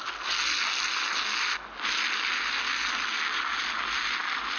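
Small battery-driven motor of a self-stirring mug whirring steadily as it spins the milk and coffee into a vortex. It drops out briefly about two seconds in, then runs on.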